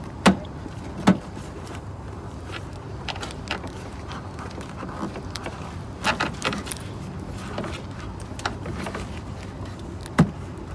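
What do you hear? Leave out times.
Handling of a plastic headlight housing and its wiring connectors, with scattered sharp clicks and knocks, about eight in all, at irregular intervals over a steady low background rumble.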